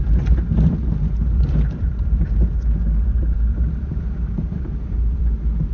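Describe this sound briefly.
Car driving over a rough dirt road, heard from inside the cabin: a steady low rumble with scattered knocks and rattles from the bumpy ride.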